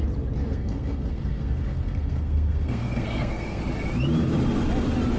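A car engine running at a low idle, then a car engine revving up briefly and settling into a loud, steady idle, with voices in the background.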